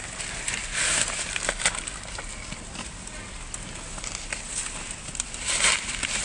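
Dry rustling and crackling of fingers pulling spiky burrs out of a water buffalo's coarse, matted hair close to the microphone, with a few sharp clicks and snaps.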